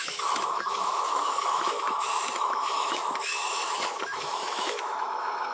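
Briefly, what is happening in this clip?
Huina RC dump truck's small electric tipper motor and gearbox whirring steadily as the dump bed is raised.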